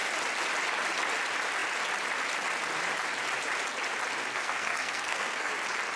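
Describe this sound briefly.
Audience applauding, dense steady clapping.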